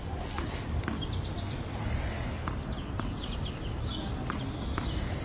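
Small birds chirping and trilling over low steady background noise, with a few sharp, separate clicks of Subbuteo figures being flicked into the ball on the table.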